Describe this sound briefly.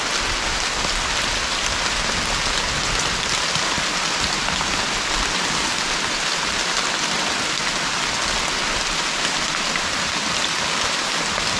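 Steady rain falling: a constant hiss with scattered ticks of individual drops hitting close by.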